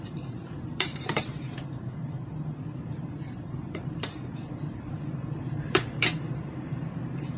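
A metal spoon clinking against a stainless steel bowl and a plate as cooked squash is served, about six sharp clinks, some in quick pairs, over a steady low hum.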